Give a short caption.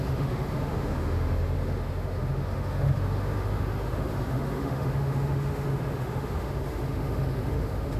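Bus engine running as the bus drives along, a steady low rumble heard from inside the cabin.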